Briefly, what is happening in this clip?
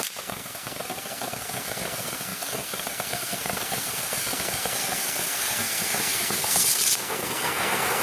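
Phantom Fireworks Flower Pot fountain spraying sparks with a steady hiss and crackle.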